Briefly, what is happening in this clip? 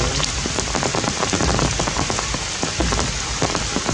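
Steady rain falling on forest leaves, a dense continuous patter of drops.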